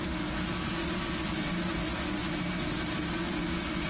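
Steady hum of a commercial kitchen exhaust hood fan, with a constant hiss of burgers sizzling on the griddle.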